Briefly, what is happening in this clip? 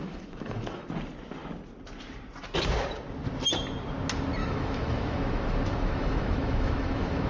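A metal exit door banging open.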